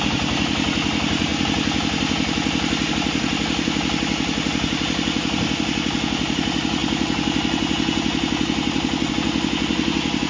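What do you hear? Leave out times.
Engine-driven vertical band sawmill running under load as a log is fed through the blade.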